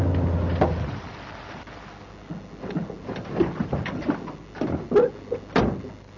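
A low steady hum ends about half a second in with a knock. It is followed by a run of scattered clunks and knocks as a pickup truck's door is opened and handled, with two sharp thuds near the end.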